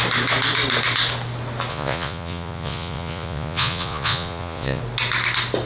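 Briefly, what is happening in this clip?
A steady low machine hum, with short bouts of scraping and rustling and a few light clicks from handling the horns and tools.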